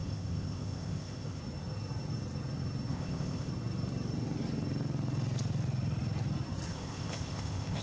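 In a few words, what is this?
engine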